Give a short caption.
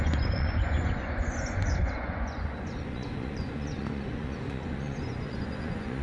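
Railway station ambience.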